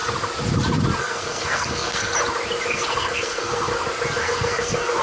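Small birds chirping in many short, mostly falling calls over a steady hum, with a brief low rumble about a second in.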